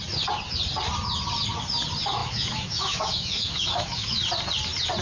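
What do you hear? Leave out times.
Chickens calling.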